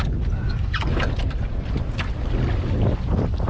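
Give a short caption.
Steady low rumble of wind buffeting the microphone aboard a small outrigger boat in rough weather, with scattered sharp clicks and knocks throughout.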